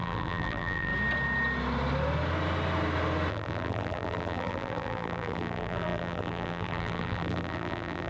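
Liebherr L566 wheel loader's diesel engine running under load, its pitch rising and falling as the machine finishes dumping soil into a dump truck, lifts its bucket and backs away. A short high tone sounds about half a second in.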